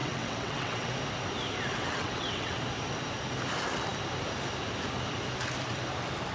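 Outdoor ambience with a steady hiss and brief rustles of dry leaves as the macaques shift about, two faint short falling chirps about two seconds in, and a single sharp click near the end.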